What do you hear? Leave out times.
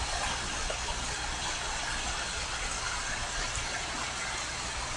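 Steady background hiss with a low hum, the room tone of a desktop recording microphone. A few faint clicks come through.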